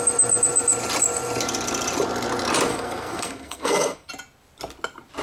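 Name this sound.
metal parts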